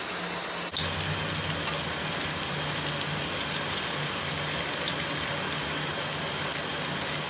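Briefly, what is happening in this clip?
Battered cauliflower florets frying in hot oil in a pan, a steady sizzle.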